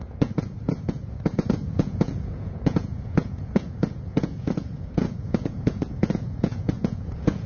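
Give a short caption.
Kerala koothu vedikkettu fireworks barrage.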